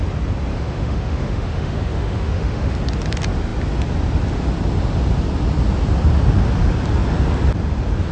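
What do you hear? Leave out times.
Steady, loud rushing roar of Niagara Falls' falling water, mixed with wind, heaviest in the low end and growing slightly louder over the stretch.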